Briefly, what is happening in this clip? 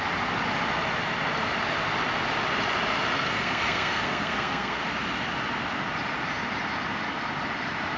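Steady running of heavy engines and road traffic.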